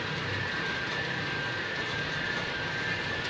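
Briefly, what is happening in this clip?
PVC shrink-film printing machine running steadily, its motor and rollers making a continuous high whir over a hiss.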